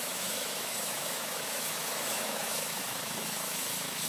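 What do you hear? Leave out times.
Eurocopter EC135 police helicopter running on the ground with its rotor turning, a steady high turbine whine over the rotor noise.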